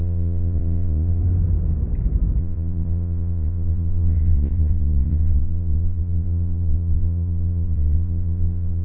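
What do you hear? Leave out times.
Car interior noise while driving: a steady low rumble of engine and tyres on the road.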